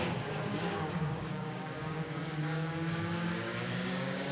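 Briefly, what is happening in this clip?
A pack of compact-car race engines running hard around a paved oval, several pitches overlapping and sweeping up and down as the cars pass.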